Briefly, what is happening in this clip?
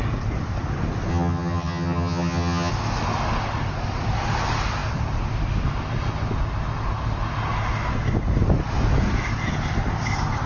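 Road traffic on a highway: vehicles passing, their tyre and engine noise swelling and fading a few times over a steady low rumble of wind on the microphone.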